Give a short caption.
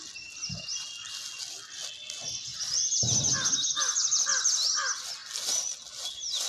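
Many small birds chirping and twittering, with repeated trills. Scattered clicks and a few short, low thuds come through now and then.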